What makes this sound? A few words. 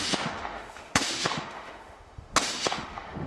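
rifle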